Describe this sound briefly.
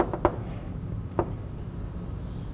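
Chalk tapping and scraping on a blackboard as a circle is drawn.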